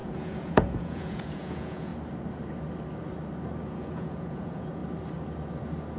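Steady low room hum, with one sharp tap about a second in, followed by a brief soft hiss.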